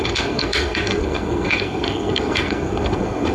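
Light, irregular clicks and taps of a small metal bolt and nut being handled and fitted into the soft plastic foot guard of a rear child bike seat.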